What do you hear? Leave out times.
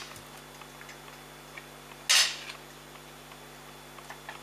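Paper card stock being handled and pressed down onto a card base on a cutting mat: a few short rustles and taps.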